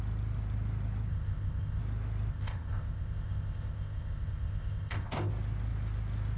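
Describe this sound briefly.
Isuzu 4BE1 four-cylinder diesel engine of an Isuzu Elf NKR58E tipper truck idling steadily.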